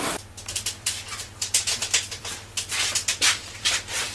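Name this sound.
dough kneading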